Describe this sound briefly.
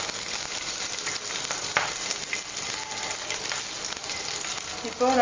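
Hot oil sizzling steadily in a frying pan as a tempering of seeds, curry leaves, green chillies and sliced onion fries.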